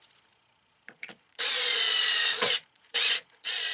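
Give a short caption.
Porter-Cable 20V cordless drill running in about six bursts while drilling and driving screws into a cabinet to fasten a gas-strut bracket.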